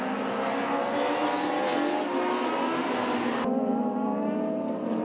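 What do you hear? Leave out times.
Touring race car engines at high revs, several cars together. The pitch climbs through each gear and drops on the shifts and lifts, in short clips that change abruptly from one to the next.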